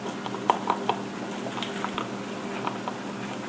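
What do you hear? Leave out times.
English angora rabbit chewing greens and hay: faint, irregular crunching clicks.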